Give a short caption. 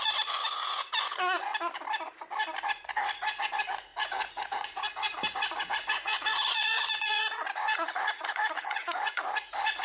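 A baby galah (rose-breasted cockatoo) giving raspy, rapidly pulsing food-begging calls, nearly without pause, while being syringe-fed.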